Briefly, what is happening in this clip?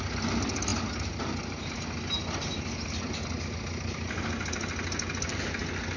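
Heavy diesel engines running steadily at idle, a backhoe loader and a farm tractor, with a few short clunks.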